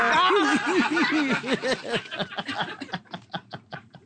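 A man and a woman laughing hard together. The laughter starts with loud, quick 'ha-ha' pulses and trails off over the next few seconds into quieter, breathy gasps.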